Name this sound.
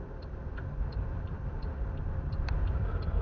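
turn signal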